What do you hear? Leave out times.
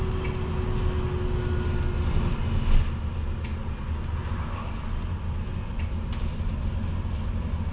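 Cabin sound of an Alexander Dennis Enviro400 MMC double-decker bus (Euro 6 diesel, Voith automatic gearbox) under way: a steady low drone of engine and drivetrain with road noise and interior rattles.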